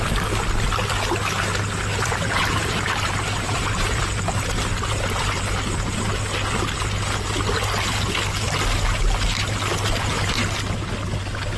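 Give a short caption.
Water gushing and splashing steadily from a hose outlet into the lake, with a steady low hum underneath.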